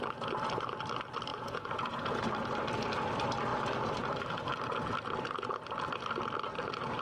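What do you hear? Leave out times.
Fetco commercial coffee brewer running a brew cycle: hot water running steadily from the spray head into the brew basket.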